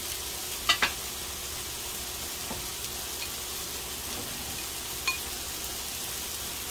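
Shrimp, vegetables and rice sizzling steadily in a frying pan as fried rice cooks, with a few short clicks scattered through.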